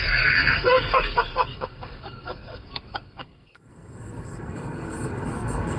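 A person laughing in a quick string of 'ha' pulses that fade away over about three seconds. After a brief gap, steady road and engine noise heard from inside a moving car.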